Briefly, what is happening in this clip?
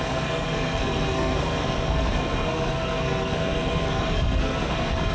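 Tractor running under load while driving an Alpego rotary tiller bed-former.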